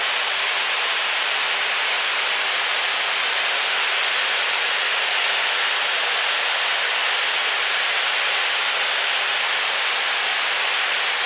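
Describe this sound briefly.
Steady rushing of airflow on the flight deck of an Airbus A321neo in flight, with a faint steady hum underneath.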